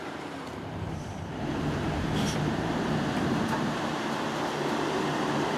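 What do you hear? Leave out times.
Diesel route bus pulling away and driving past.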